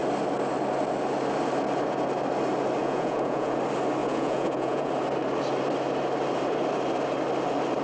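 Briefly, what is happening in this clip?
Lockheed P-3 Orion's four Allison T56 turboprop engines droning steadily as the aircraft flies past overhead.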